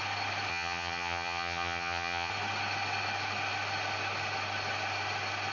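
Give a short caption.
Metal lathe running steadily while turning an aluminium bar into a piston blank: a steady hum with a constant whine from the motor and gearing under the cut.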